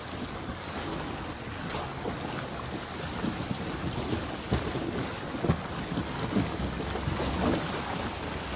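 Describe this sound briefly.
A truck's tyre churning through a shallow creek crossing, water spraying and splashing against the wheel well.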